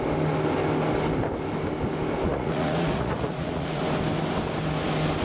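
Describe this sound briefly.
Outboard motor running steadily as the boat moves across the water, with wind buffeting the microphone and water rushing along the hull.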